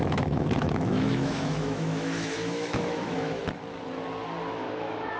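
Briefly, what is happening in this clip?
Race trucks' engines revving hard at a drag strip's starting line, with a crackling exhaust.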